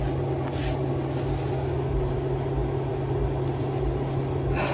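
Steady low hum and hiss of background noise, with faint rustling and tapping from a cardboard knife tube being handled.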